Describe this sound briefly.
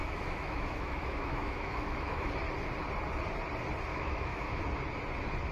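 Loud, steady running noise inside a car of an MTR Kwun Tong Line M-Train (Metro-Cammell EMU) travelling at speed in the tunnel: an even rumble of wheels on rail with a constant roar over it.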